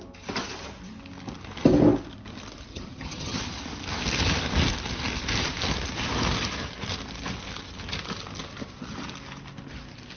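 Plastic packaging crinkling and rustling as it is handled and pulled off a newly unboxed inkjet printer, with a brief low thud about two seconds in.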